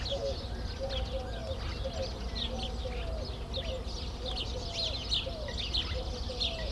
Morille (salamanca, ES) Countryside birds, daybreak, mono, rode NTG3, Fostex FR2 LE
Buenavista, Spain, 14 August 2011